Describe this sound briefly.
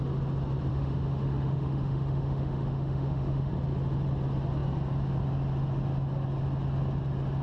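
Light helicopter in cruising flight heard from inside its cabin: a steady, loud drone of engine and rotors, a strong constant low hum over an even rushing noise.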